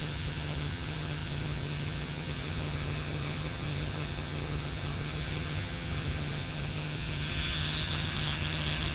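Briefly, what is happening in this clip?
De Havilland DHC-3 Otter's turboprop engine and propeller in cruise, heard from inside the cabin as a steady, loud drone.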